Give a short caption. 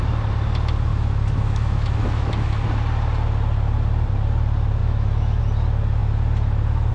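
A vehicle engine running steadily while riding.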